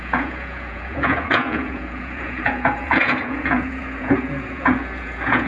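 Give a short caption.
Tata Hitachi 210 excavator digging, its diesel engine running with a steady low hum while the bucket scrapes and breaks into hard dry earth and roots. Frequent clusters of sharp cracks and clatter come from the digging.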